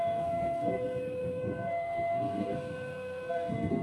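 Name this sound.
level crossing alarm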